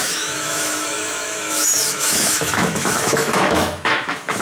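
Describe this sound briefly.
Combat robot's spinning weapon disc and brushless motor whining up and down in pitch.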